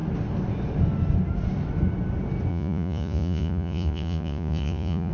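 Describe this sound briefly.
Steady low rumble of a vehicle in motion, with a few faint clicks and rattles.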